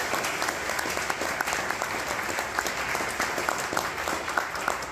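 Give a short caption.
Audience applauding.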